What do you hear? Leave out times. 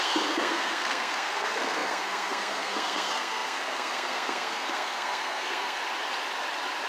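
River water running over shallow riffles past bridge piers and fallen logs: a steady rushing noise.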